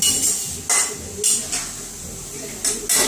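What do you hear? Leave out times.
Steel ladle clinking and scraping against a steel kadai while lifting deep-fried paneer out of the oil.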